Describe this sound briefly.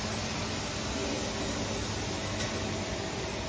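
Running PUR glue rolling production line: a steady hiss over a low, even hum.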